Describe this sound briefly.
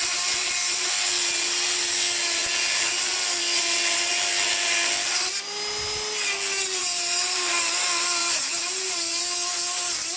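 Dremel 4000 rotary tool with a cut-off disc cutting through a metal lever blank: a steady high whine whose pitch sags and recovers as the disc is pressed into the cut, with a few brief breaks.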